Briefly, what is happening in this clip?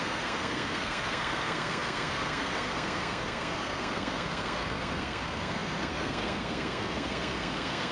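Steady rushing road and wind noise from a moving vehicle at cruising speed, with no clear breaks or separate events.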